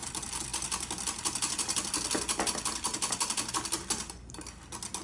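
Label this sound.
whisk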